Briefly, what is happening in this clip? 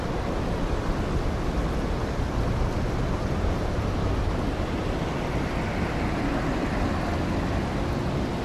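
Steady rushing outdoor noise with a low rumble underneath, even throughout with no distinct events.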